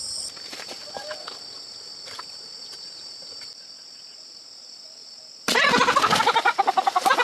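A faint, steady high-pitched hum with a few light clicks. Then, about five seconds in, chickens suddenly start squawking and clucking loudly in rapid, repeated calls.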